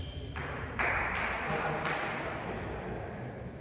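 Players' voices echoing in a gymnasium between volleyball rallies, with short high whistle tones, the referee's whistle near the end signalling the next serve.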